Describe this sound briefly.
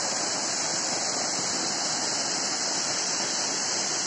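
Small waterfall pouring down onto rocks and into a shallow pool, heard close up as a steady, even rush of falling and splashing water.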